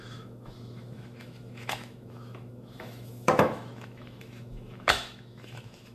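A small cardboard box being cut and pried open with a thin metal tool: one faint click, then two sharp snapping clicks about a second and a half apart, over a low steady hum.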